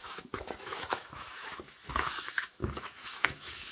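Paper and packaging rustling and crinkling as sheets are handled and moved on a table, a string of short, irregular rustles and light taps.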